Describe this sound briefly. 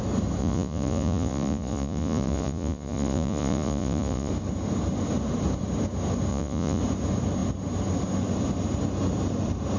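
Steady drone of a small turboprop airliner's engines and propellers heard from inside the cabin in flight, a deep hum with a thin high whine above it, on the approach to landing.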